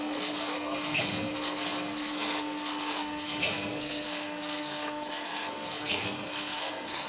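Barwell ECO5H Plus rubber preforming machine running while making silicone O-ring preforms. Bursts of high hiss repeat about twice a second as it cycles, over a steady hum that stops near the end.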